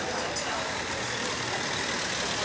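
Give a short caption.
A car driving past on the street, with people talking in the background.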